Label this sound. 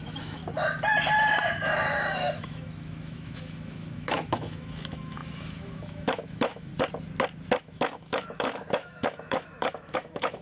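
chopping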